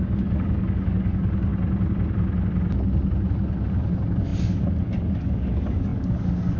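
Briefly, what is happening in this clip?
Small fishing boat's engine running steadily with an even low hum.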